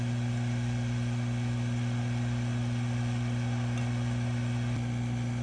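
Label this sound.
hot air station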